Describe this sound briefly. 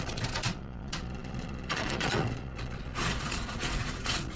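Coins clinking and clattering inside a coin pusher arcade machine, a scattering of separate metallic clicks over a steady low machine hum.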